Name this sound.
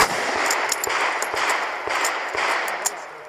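revolver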